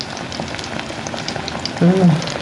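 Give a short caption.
Tofu frying in hot oil in a wok, a faint steady crackle of sizzling.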